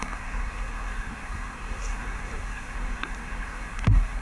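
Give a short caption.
Creek water flowing, heard underwater through a GoPro's waterproof housing: a steady low rumble and hiss with scattered faint clicks.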